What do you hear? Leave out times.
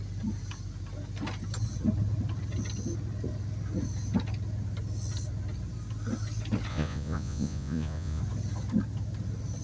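Pickup truck running at low speed as it pulls out across a yard, heard from inside the cab: a steady low engine hum with many small clicks and rattles scattered through it.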